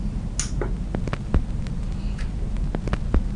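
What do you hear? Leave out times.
Turntable with its stylus on a vinyl record: scattered clicks and pops of surface noise over a low steady hum.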